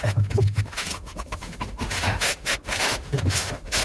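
Rubber grout float pressing and rubbing a sheet of small mosaic tiles into tile adhesive, a series of short scraping strokes. A low voice-like sound comes about half a second in and again near the end.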